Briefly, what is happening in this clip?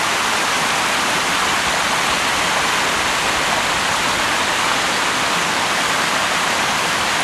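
Shallow stream running over rocks and small riffles: a steady, even rushing of water with no breaks.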